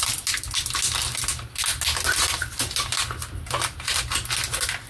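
Yu-Gi-Oh! trading cards being handled by hand: a quick, irregular run of light clicks and rustles as the cards are flicked and shuffled against one another.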